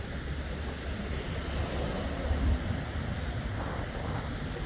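Low sea waves washing against the shore, with wind buffeting the microphone in a low rumble that swells briefly about halfway through.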